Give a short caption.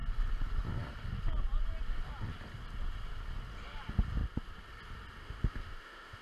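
Whitewater rapids rushing past an inflatable raft, with wind and splashing buffeting the microphone.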